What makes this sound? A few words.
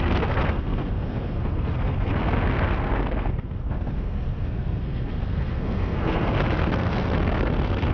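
wind noise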